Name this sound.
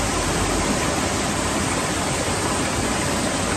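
stream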